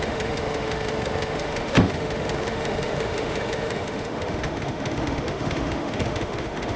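Rapid, steady mechanical ticking and buzzing, with a single sharp knock about one and a half seconds in that fits the car door being shut.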